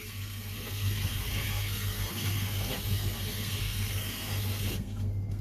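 Tap water running into a stainless-steel sink as soapy hands are rinsed under the stream, a steady splashing hiss that cuts off suddenly near the end.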